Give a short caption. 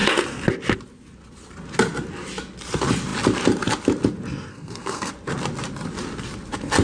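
Hollow clay ventilation blocks being set into fresh mortar and pressed together by hand: a run of irregular light knocks and clicks of block on block, with rustling of the plastic sheet beneath.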